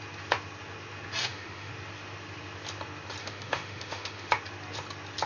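Kitchen knife slicing red chilies on a round wooden chopping board: irregular taps of the blade against the wood, roughly one a second.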